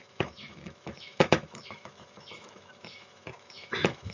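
A few sharp clicks and light knocks over a quiet room: two close together about one and a half seconds in, and a louder pair near the end.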